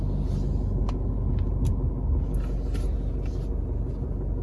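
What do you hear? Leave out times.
Inside the cabin of a 2020 Isuzu driving slowly: steady engine and road rumble, with scattered light clicks and knocks.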